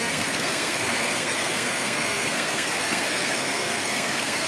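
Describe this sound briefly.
Heavy rain falling steadily, with two rolls of thunder.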